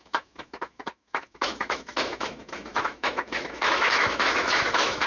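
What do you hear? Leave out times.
Audience applauding by hand-clapping.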